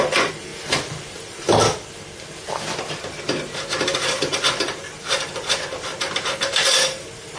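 Thumb screws being loosened and taken out of a PC case's metal expansion-slot covers: scattered metallic clicks and light scraping, with a sharp click about one and a half seconds in and a cluster of louder clicks near the end.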